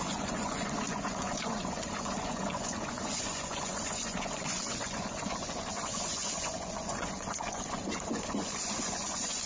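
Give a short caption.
Curry boiling in a black iron pot over a wood fire: a steady bubbling hiss with frequent small pops and crackles.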